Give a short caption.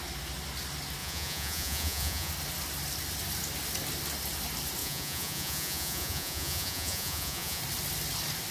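Flounder being filleted with a gyuto kitchen knife on a wet wooden cutting board: a handful of short, sharp knocks and taps of knife and fish against the board.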